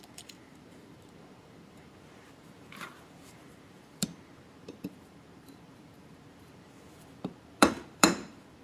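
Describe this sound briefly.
Hammer tapping a large socket used as a driver to seat a new grease seal into a forklift wheel hub.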